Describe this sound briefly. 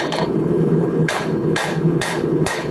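Hammer striking red-hot 5160 steel on an anvil to forge a knife blade. A few scattered blows come first.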